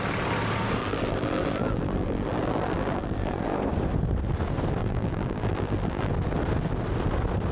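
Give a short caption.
Wind buffeting the microphone of a moving CFMoto NK400 motorcycle, over a steady low rumble of engine and road.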